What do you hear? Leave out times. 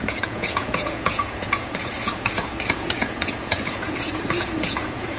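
A metal spoon stirring a thin, milky dressing in a stainless steel mixing bowl, with many small irregular clicks and scrapes as the spoon knocks against the bowl.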